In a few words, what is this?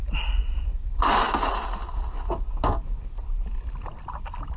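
water splash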